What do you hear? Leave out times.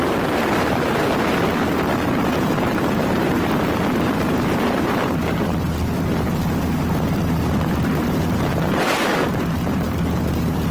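Steady drone of an aircraft's engine heard from on board, a continuous low hum under a broad rushing noise.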